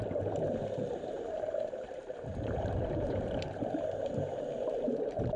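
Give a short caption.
Muffled underwater noise through a camera housing, with gurgling surges of divers' exhaled scuba regulator bubbles.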